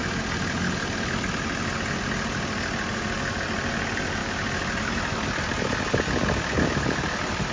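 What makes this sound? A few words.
diesel engine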